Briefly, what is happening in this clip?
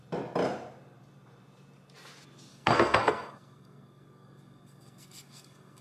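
Kitchen handling sounds: a few knocks and clatters as food and a bowl are handled and set down on a stone countertop.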